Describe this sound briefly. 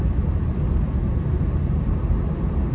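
Steady low road and engine rumble of a moving car, heard from inside the cabin.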